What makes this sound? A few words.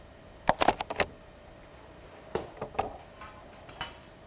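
knocks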